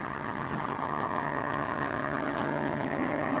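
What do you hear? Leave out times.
Model railway train running on the layout.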